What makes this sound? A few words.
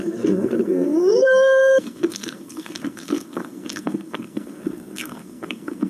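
voice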